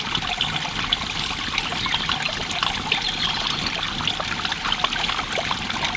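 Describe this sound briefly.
Small forest stream trickling and splashing steadily.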